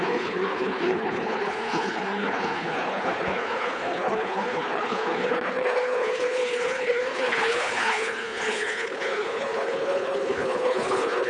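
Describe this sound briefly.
Junior autocross buggies racing on a dirt track, their engines revving up and down as they accelerate and brake through the corners, with several engines overlapping.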